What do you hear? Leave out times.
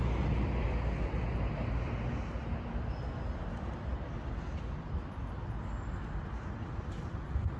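Street traffic: a steady low rumble of road vehicles.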